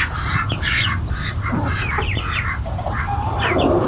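Chickens on the roost making faint, soft calls: many short high chirps falling in pitch, with a couple of longer, lower calls near the end.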